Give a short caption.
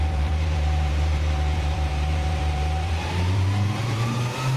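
Turbocharged VW VR6 six-cylinder on a Dynojet chassis dynamometer making a full-throttle power run.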